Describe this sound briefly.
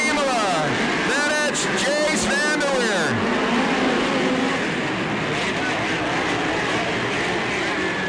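Pack of midget race cars running on a dirt oval. Several engines rise and fall in pitch as the cars rev through the turns and pass by.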